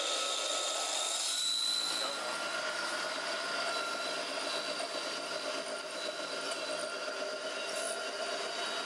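Peanut grinder machine running steadily while grinding peanuts into peanut butter: a loud, constant high whine with a rough grinding noise beneath it. The pitch shifts slightly about one and a half seconds in.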